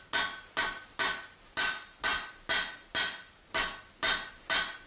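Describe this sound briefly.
Hand hammer striking a hot steel bar on an anvil to forge a taper.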